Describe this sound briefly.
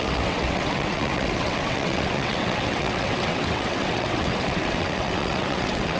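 Shallow river water flowing over stones: a steady rush.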